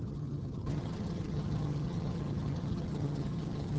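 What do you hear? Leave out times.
Heavy rain with the road noise of a moving car, a loud steady hiss and rumble.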